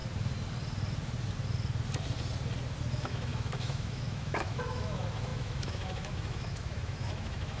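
An insect chirping in short, evenly spaced high calls about twice a second over a steady low rumble, with one sharp click about four seconds in.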